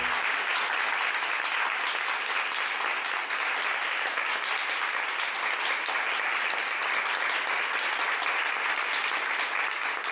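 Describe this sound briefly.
Audience applauding, many hands clapping steadily.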